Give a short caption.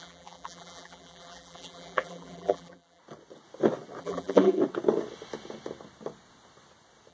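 Hands fitting a pressure gauge and a brass quick-disconnect air fitting into a PVC end cap.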